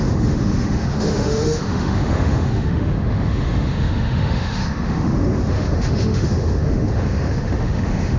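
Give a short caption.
Several dirt bikes riding in a group, engines running, with short revs rising and falling.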